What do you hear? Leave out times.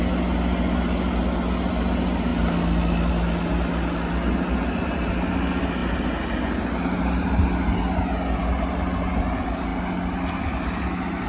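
Heavy-haulage diesel tractor units and a multi-axle transporter trailer running slowly past, a steady low engine drone with tyre rumble. The engine note shifts in pitch now and then as the vehicles pass.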